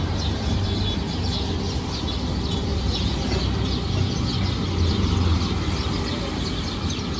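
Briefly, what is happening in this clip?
Outdoor background: small birds chirping over a steady low rumble.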